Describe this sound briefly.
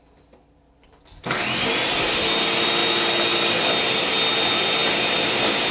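Electric blender running steadily, mixing ice cream and milk into a milkshake.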